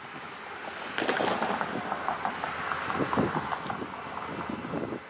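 Two EMD four-axle diesel locomotives, a GP40M and a GP25X, approaching with engines running, mixed with wind gusting across the microphone. The sound gets louder about a second in.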